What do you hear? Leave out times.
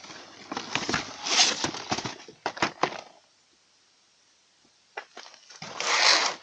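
Cardboard boxes being handled: a boxed crossbow is pulled out of a cardboard shipping carton with rustling, scraping and knocks.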